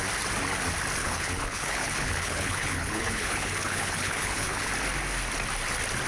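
Canal tour boat's engine running steadily with a low hum, under an even rush of noise from water and air moving past the open boat.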